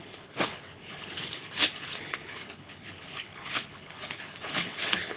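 Dried leaf bundles and twisted straw rope rustling, with irregular sharp crackles among the rustling, as they are handled and hung on a beam by hand.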